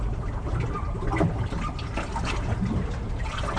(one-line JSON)
{"title": "Platanias, Crete, amongst stones of the marina", "date": "2019-04-18 20:45:00", "description": "mics amongst the stones", "latitude": "35.52", "longitude": "23.91", "altitude": "1", "timezone": "Europe/Athens"}